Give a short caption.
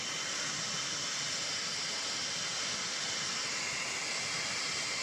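CNC router spindle running at high speed while its V-bit engraves line work into a wooden board: a steady, high-pitched whine mixed with the hiss of cutting.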